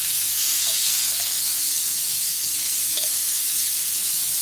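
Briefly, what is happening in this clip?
Thin slices of beef sizzling on a hot ridged grill pan. After a few clicks.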